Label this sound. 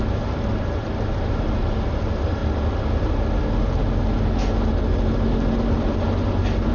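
bus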